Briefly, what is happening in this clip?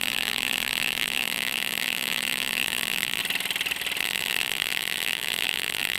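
Bowman M101 model steam engine running steadily. Its single horizontal cylinder drives a heavy brass flywheel, and its beat sounds like an old English motorcycle.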